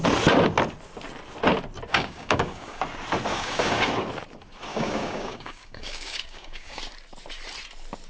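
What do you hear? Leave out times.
Handling noise from a long, thin ribbed ceiling panel being carried and laid on a pickup truck's tailgate.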